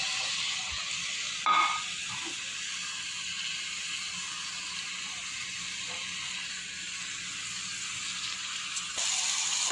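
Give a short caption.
Julienne-cut onions dropped into hot refined oil in a kadai, sizzling steadily as they start to fry.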